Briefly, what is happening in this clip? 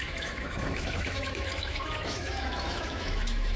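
Water splashing and dripping as raw goat offal is washed by hand in a steel pot of water.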